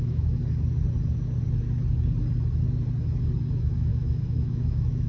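Steady low hum of a ceiling fan running.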